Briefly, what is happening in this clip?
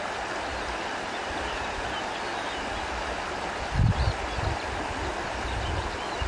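Steady rush of running water.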